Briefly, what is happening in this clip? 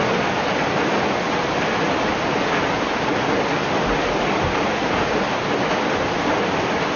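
Rain falling steadily, an even hiss.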